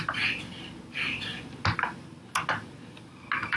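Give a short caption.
Typing on a computer keyboard.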